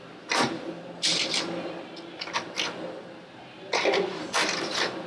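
Parchment paper on a baking tray rustling and crinkling in a series of short, crisp bursts as cookie dough balls are set down on it, over a faint steady hum.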